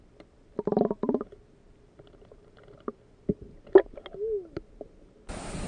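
Muffled sounds from a camera held under river water: a couple of short pitched sounds about half a second in, then scattered clicks and knocks. About five seconds in, these give way to a steady rush of flowing river water and wind.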